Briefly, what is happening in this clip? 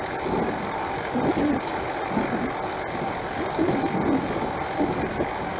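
Wind rushing over the microphone of a moving electric-assist bicycle.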